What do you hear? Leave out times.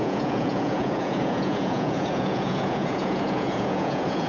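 New York City subway train running through an underground station on a track across the platform: a loud, steady rumble and rattle of wheels on rails that echoes in the station.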